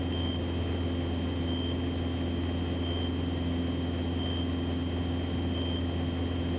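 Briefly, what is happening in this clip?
Cessna 162 Skycatcher's Continental O-200 four-cylinder engine and propeller droning steadily in level cruise, heard from inside the cockpit.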